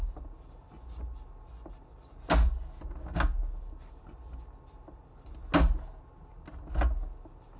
Sound effects > Objects / House appliances
COMPhono-Blue Snowball Microphone, CU Record Player, Crosley, Door, Open, Close Nicholas Judy TDC
A crosley record player door opening and closing.
Blue-brand, Blue-Snowball, close, door, foley, open, record-player